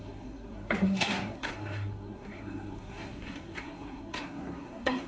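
Irregular light knocks and bumps, the loudest about a second in and another near the end, from a kitten playing at a wooden chair and tugging a cloth draped over it.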